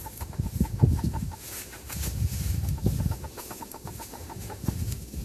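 A hen clucking in a quick run of short notes, several a second, among dry oak leaves that rustle as she moves.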